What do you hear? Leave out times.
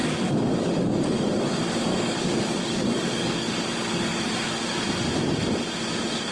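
Thunderstorm.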